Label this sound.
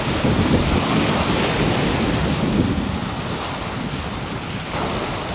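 waves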